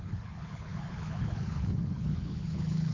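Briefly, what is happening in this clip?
Highway traffic noise: vehicle engines and tyres running steadily.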